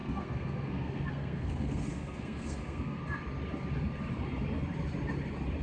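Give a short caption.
Cabin running noise of a JR East E351 series limited express motor car travelling at speed. A steady low rumble of wheels on rail and car body, with a faint steady high tone over it.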